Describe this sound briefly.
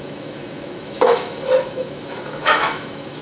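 Wooden spatula scooping fried rice out of a stainless steel pan into a small bowl, knocking against the dishes.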